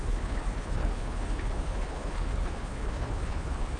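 A steady, even rushing hiss with a fluctuating low rumble underneath, unchanging throughout.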